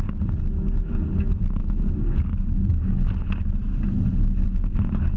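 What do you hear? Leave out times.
Outboard motor running steadily at speed, with the rush of water and wind noise on the microphone.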